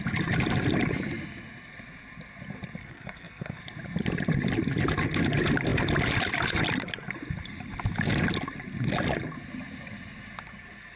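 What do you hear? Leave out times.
A scuba diver breathing through a regulator underwater.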